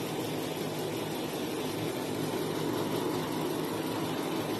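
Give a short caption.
XY-TQ-G semi-automatic maxi roll cutting and making machine running steadily: a continuous mechanical drone with a low hum underneath.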